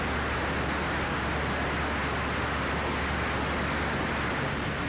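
Ikarus C42 microlight in flight, its engine and airflow heard through the headset intercom feed as a steady hiss over an even low hum.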